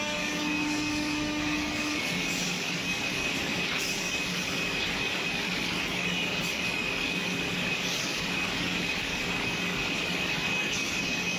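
Woodmaster WM-5x2CNC ten-head CNC mortising machine running: a steady mechanical noise with a high whine. About two seconds in, a lower hum gives way to a deeper, pulsing drone.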